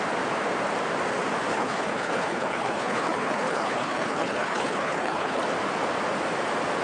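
Shallow river water rippling and rushing over a rocky bottom, a steady even wash.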